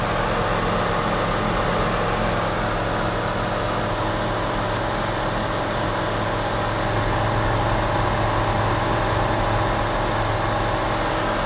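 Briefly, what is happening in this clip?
Light single-engine aircraft's engine and propeller droning steadily, heard inside the cockpit in cruise. It gets a little louder.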